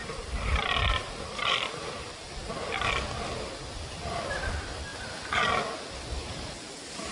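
Rutting fallow buck croaking: a string of short, harsh calls, four clear ones unevenly spaced with fainter ones between. These are the rut calls bucks give for dominance.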